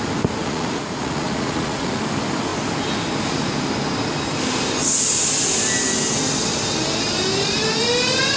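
ES2G Lastochka electric train starting to pull away. Over steady train noise, a sudden loud hiss sets in about five seconds in. Then the traction motors' whine starts and climbs steadily in pitch, in several tones at once, as the train accelerates.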